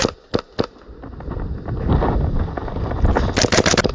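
Gas blowback MP7 airsoft gun firing: three single sharp shots in the first second, then a quick burst of about five shots near the end. Rustling movement in between.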